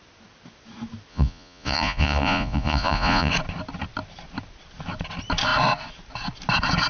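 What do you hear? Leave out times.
Handling noise of a camera being grabbed and carried.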